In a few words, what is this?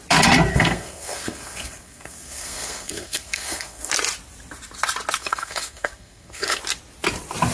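kettle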